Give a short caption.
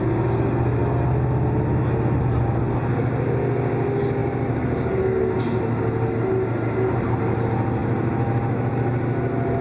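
Cabin sound of a moving dieselized New Flyer C40LF city bus: its Detroit Diesel Series 50 engine and Allison automatic transmission drone steadily as the bus drives, with a couple of light clicks along the way.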